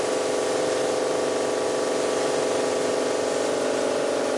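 Steady faint hiss with a low, unchanging hum underneath: workshop room tone, with no distinct tool or work sounds.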